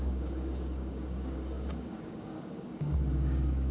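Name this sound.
drone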